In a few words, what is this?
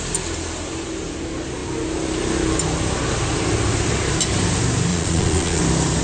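spoon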